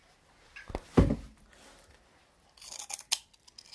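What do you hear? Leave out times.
A short cat meow.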